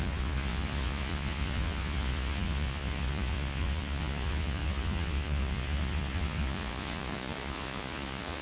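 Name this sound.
waterfall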